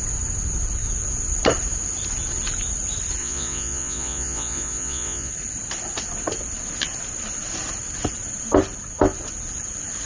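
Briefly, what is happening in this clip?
Chopping blows on wood.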